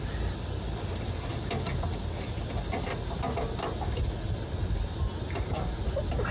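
Keys jangling and a scattering of small sharp metallic clicks as a key is worked in the stiff, locked glove-box lock of a 1964 Chevy Impala.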